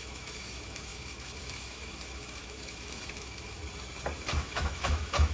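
Chef's knife chopping fresh parsley and coriander on a wooden cutting board: a quick run of knocks, about five a second, that starts near the end. Before that only a low steady hum.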